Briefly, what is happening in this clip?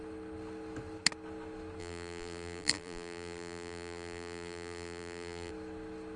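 Steady electrical hum of room tone, broken by five sharp, separate clicks of a computer mouse as a wing outline is drawn.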